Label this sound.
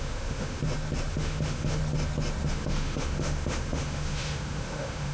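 coloured pencil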